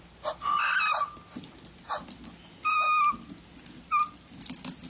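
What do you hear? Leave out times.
Young cockatiel chicks in a nest box hissing in three long breathy bursts, the defensive hiss of chicks that have been disturbed. A few short high peeps and scattered small clicks come in between.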